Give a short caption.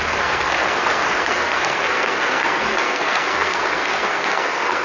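Long, steady applause from a large audience of lawmakers filling the chamber.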